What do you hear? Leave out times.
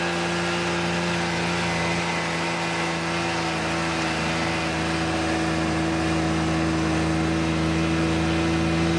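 Snowmobile engine running at a steady pace, heard from the rider's seat.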